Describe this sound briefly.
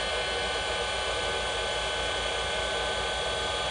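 Tractor running with a pneumatic corn planter's air fan, a steady high whine with several tones.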